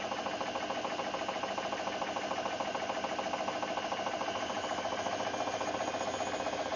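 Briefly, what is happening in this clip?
Candy Nova CN146 front-loading washing machine in its final spin, the drum turning at about 400 rpm. The motor gives a steady whine over the drum's fast rumble.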